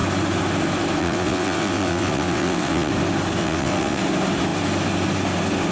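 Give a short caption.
Kubota rice combine harvester's diesel engine running steadily as the machine moves.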